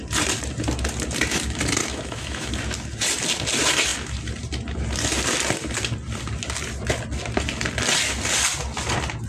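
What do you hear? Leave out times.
Gift wrapping paper being torn and crumpled off a long wrapped present, in irregular ripping and rustling.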